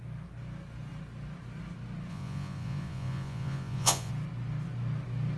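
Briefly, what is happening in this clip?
Washer and dryer running behind closet doors: a steady low hum with a regular pulse that grows louder as it is approached.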